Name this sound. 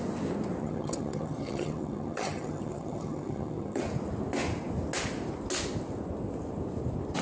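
wood chopping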